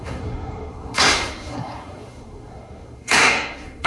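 Two sharp slapping impacts about two seconds apart: strikes landing on a training partner's body, each dying away quickly.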